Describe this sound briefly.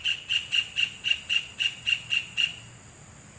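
Young white-throated kingfishers calling.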